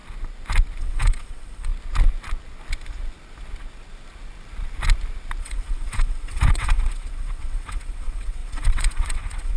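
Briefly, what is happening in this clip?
Mountain bike rattling and clattering down a rough dirt trail: a low rolling rumble from the tyres with many sharp knocks as the bike hits bumps.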